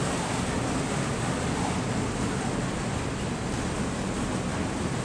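Freight train of open-top wagons passing at speed: a loud, steady noise of wheels running on the rails.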